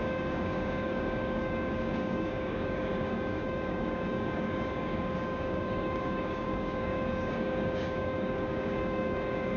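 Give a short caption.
Large cruise ferry's engines and machinery running as it moves off, a steady drone with a constant humming tone over it.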